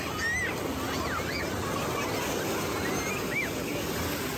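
Waves washing on a beach as a steady noisy wash, with faint distant voices and scattered short, high calls over it.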